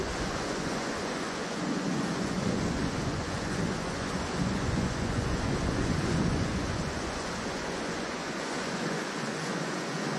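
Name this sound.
wind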